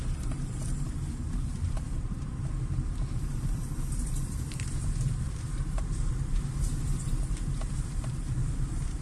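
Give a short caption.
Car cabin noise while driving slowly: the engine and tyres make a steady low rumble, with a few faint ticks.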